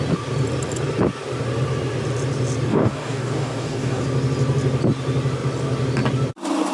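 Three short scrapes of a steel needle tool scoring lines into soft carved stone, over a steady low hum; the hum stops abruptly near the end.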